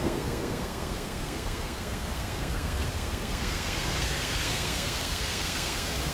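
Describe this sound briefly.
Storm noise of a strong shamal wind: a loud, steady rushing with a deep rumble underneath.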